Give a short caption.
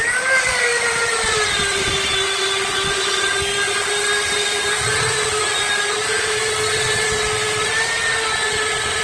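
Electric power tool motor running steadily with a high whine; its pitch briefly rises and falls a few times as the load on it changes.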